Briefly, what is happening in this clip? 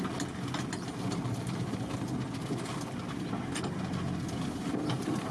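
An off-road SUV's engine and running noise heard from inside the cabin as it drives slowly over a rough dirt track, with a few sharp light clicks and knocks.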